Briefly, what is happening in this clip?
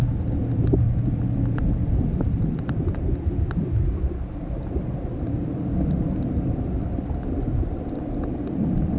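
Underwater sound picked up by a snorkeler's camera in its waterproof housing: a loud low rumble of moving water that swells and fades, with scattered faint crackling clicks.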